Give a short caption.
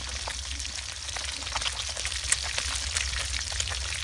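Fish frying in hot oil: a steady sizzle with scattered crackles and spits.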